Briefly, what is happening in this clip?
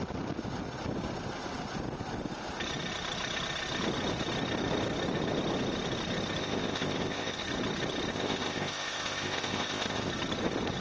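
Backhoe loader's diesel engine running steadily.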